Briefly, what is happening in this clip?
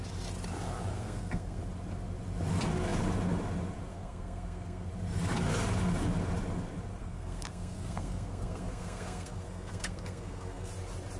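The Dodge Ram 2500 work truck's engine idling steadily, heard from inside the cab.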